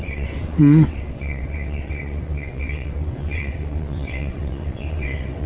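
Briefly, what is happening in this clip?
Crickets chirping in a night chorus: short chirps repeating all the way through, over a continuous high-pitched trill.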